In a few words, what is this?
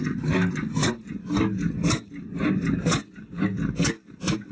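stationary engine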